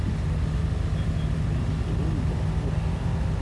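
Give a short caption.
Single-seater race car's engine idling steadily, with a pulsing low rumble.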